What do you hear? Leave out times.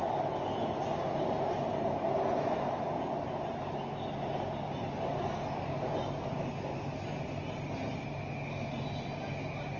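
BTS Skytrain electric metro train running at speed, heard from inside the carriage: a steady rumble of the car on the track.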